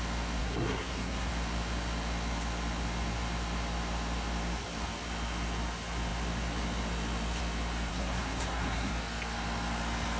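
Steady low mechanical hum of the room, with a brief faint voice-like sound about half a second in.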